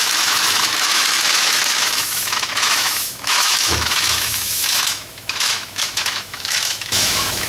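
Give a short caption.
Cocoa powder and flour being sifted through a fine metal mesh sieve and poured into a glass mixing bowl: a steady, dry rasping hiss full of quick light taps, broken by a few short pauses.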